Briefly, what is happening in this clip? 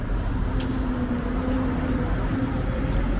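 Low rumble of a motor vehicle engine running out of sight.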